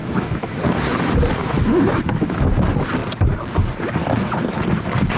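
Stormy weather: wind and rain noise with deep rumbling, broken by irregular knocks.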